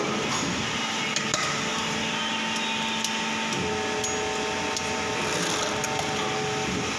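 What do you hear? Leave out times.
Plastic injection moulding machine running.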